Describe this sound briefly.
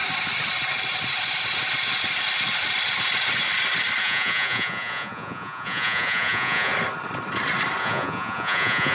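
Wood lathe running with a steady motor whine while a turning tool cuts and scrapes the spinning wood.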